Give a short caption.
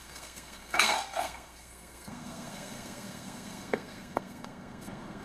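Ceramic dishes clattering.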